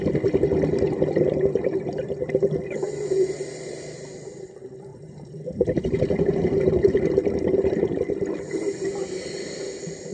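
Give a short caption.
Diver breathing underwater through a regulator.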